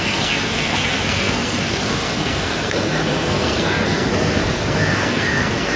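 Steady rain falling, with birds calling from the trees in short repeated notes, and one sharp click about halfway through.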